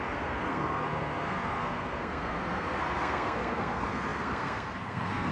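Steady roar of road traffic, an even rushing noise with a faint low hum underneath.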